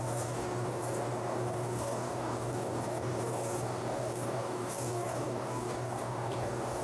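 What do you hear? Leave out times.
Steady mechanical hum in a small room.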